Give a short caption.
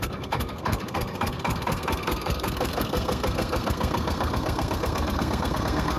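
Boat engine coming in just after a brief quiet moment and running with a rapid, even chugging that settles to a steady beat.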